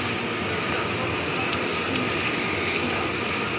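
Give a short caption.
Steady low hum and hiss of an open refrigerated display case's fans.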